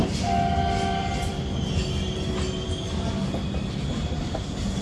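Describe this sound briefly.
Indian Railways passenger coach rolling slowly through a station, heard from the open door: a steady rumble with clicks of the wheels over rail joints.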